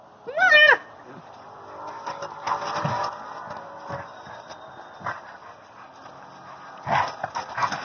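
A dog at play gives one short, high, rising-and-falling yelp about half a second in. After it come quieter scuffling and rough, low noises as a basset hound puppy and a chocolate Labrador tussle.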